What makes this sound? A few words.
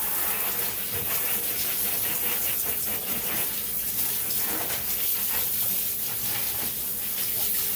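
running water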